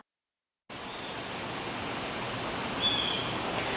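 The sound cuts out completely for a moment, then a steady outdoor background hiss starts abruptly about a second in and runs on at moderate level, with one short high chirp near the end.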